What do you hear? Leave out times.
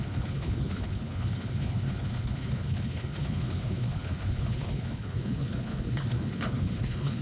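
Shrimp with garlic sizzling steadily on a tabletop barbecue grill's slotted metal grate, over a low steady hum. Now and then there are short clicks and scrapes of metal tongs against the grate.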